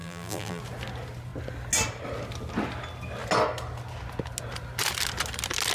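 Rustling and scuffing handling noise among cardboard boxes, with two sharp scuffs about two and three and a half seconds in and a burst of crackly rustling near the end, over a low steady hum.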